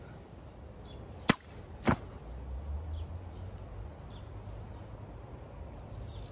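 Longsword blade cutting through plastic soda bottles: two sharp chops about half a second apart, the first louder.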